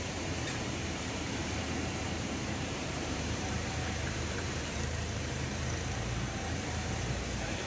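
Propane-powered Hyster forklift engine running steadily under a load, a constant low rumble with a rushing noise over it that swells somewhat in the second half.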